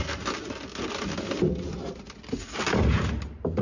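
Packaging being handled as a cardboard box is opened and its polystyrene foam inner box pulled out: a few sharp knocks, then a loud rough scrape about three seconds in, and another shorter scrape near the end.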